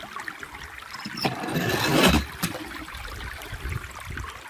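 Water trickling steadily, with a louder rushing patch and a few light clicks about two seconds in, as a small die-cast toy car runs down a wet plastic slide into the water.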